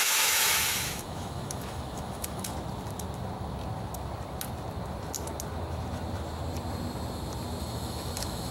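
Cordless drill briefly grinding through a fiberglass boat transom, cutting off about a second in. After it come faint handling noises and a few light clicks as the transducer cable is worked through the new hole.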